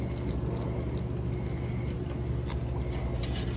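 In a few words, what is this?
rolling paper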